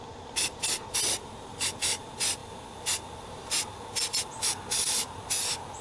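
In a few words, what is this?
spray paint can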